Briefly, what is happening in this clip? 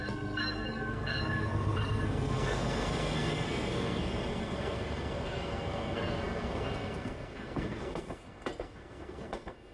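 Diesel commuter train passing close by.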